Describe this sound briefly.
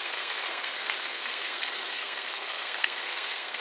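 Floured sea scallops frying in oil in a skillet: a steady, even sizzle.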